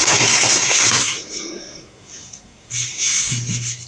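A paper flour bag crinkling as flour is shaken out over rolled phyllo dough, fading out after about a second. Near the end, faint soft rubbing as hands spread the flour over the dough.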